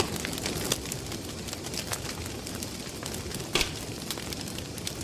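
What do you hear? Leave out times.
Crackling fire.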